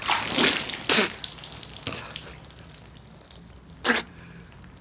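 Wet splashing and spluttering as poured beer runs off a drenched man's face and he blows it away. There are two bursts in the first second or so and one short, sharp one about four seconds in.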